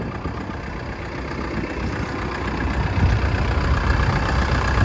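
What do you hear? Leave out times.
Kia Bongo pickup truck's engine idling steadily, with a few brief thumps along the way.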